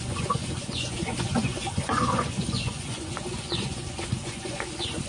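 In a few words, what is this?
cooking pan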